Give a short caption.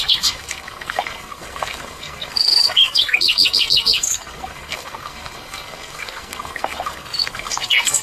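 Common nightingale singing.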